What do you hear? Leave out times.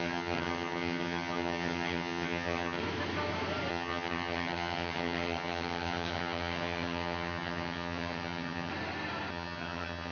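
Dodge Ram 1500 pickup's engine running steadily as the truck backs down a driveway, growing slowly fainter as it moves away.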